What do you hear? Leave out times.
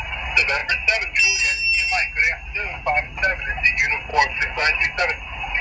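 Guohetec Q900 HF transceiver's speaker receiving single-sideband on the 20-metre band.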